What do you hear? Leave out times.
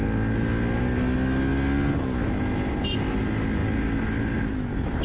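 Bajaj Pulsar NS200's single-cylinder engine pulling uphill under load, its pitch climbing under throttle and dropping back, again and again through the ride.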